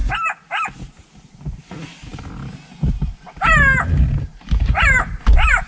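Black-backed jackal yelping: about six short, sharply falling cries, three in quick succession, then a pause, then three more. Low rumbling thumps sound under the later cries.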